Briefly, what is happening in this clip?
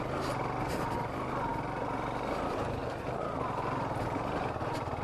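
Yamaha FZ motorcycle's single-cylinder engine running as it is ridden over a rough off-road dirt track.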